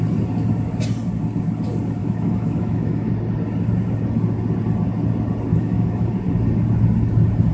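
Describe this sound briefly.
Cabin noise of a Boeing 777-300ER taxiing: a steady low hum from its GE90 engines at taxi power, with two steady whining tones over it and occasional clicks and knocks as the aircraft rolls.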